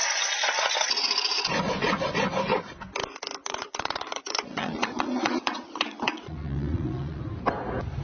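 Steel wood chisel paring and chopping into hardwood: scraping and rubbing at first, then a run of sharp taps as the blade is driven into the wood. A low steady hum sets in near the end.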